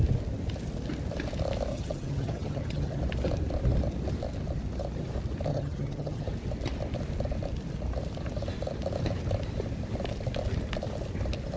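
Footsteps on a gravel towpath, short irregular crunches and knocks, over a steady low rumble of wind on the microphone.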